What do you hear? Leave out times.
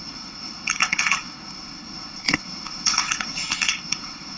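A few computer keyboard keystrokes and clicks, in small clusters.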